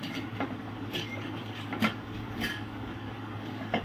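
Clear plastic lid with a rubber seal being pressed and locked onto a stainless steel mixer-grinder jar: a handful of light clicks and taps, over a steady low hum.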